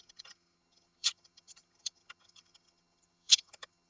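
Scattered light clicks and snips of hand tools working on an angle grinder's power cord, with a sharp snip about a second in and a louder snap about three and a half seconds in.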